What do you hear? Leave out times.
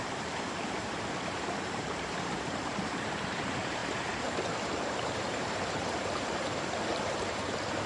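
Shallow stream water rushing steadily over and through a slatted bamboo fish trap.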